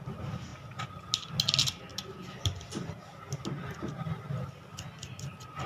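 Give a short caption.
Light clicks and metal clatter of a small juicer/chopper universal motor being reassembled by hand.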